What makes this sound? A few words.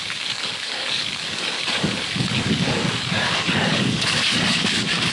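wind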